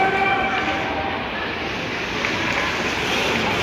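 Ice hockey rink during play: a steady wash of skates on ice and general arena noise, with a raised voice calling out in the first second.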